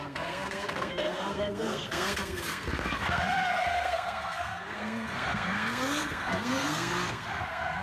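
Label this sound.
drift car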